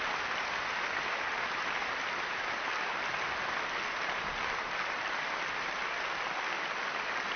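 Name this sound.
applause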